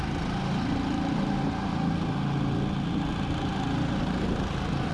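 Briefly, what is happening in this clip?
Go-kart's small engine running steadily under throttle, heard up close from on the kart, with a dense low drone and noise of the kart moving along the track.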